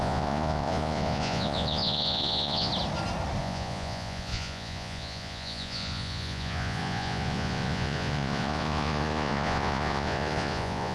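A rooster crowing, one long drawn-out call starting about six and a half seconds in, with a short high buzzy call about one and a half seconds in, over a steady low rumble.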